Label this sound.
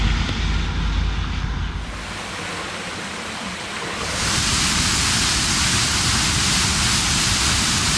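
stream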